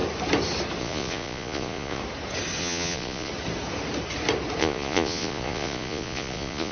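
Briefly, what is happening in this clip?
YH009A-3 fully automatic plug insert crimping machine running, with constant mechanical clatter and sharp clicks and knocks.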